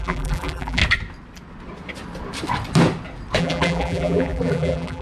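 Large shepherd dogs playing and moving about, with scattered clicks and knocks, a sharp knock about a second in and a loud thump about three seconds in.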